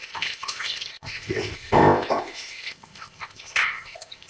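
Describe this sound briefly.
Kitchen sounds of cooking: liquid pouring and dripping, with many short irregular clicks and clinks.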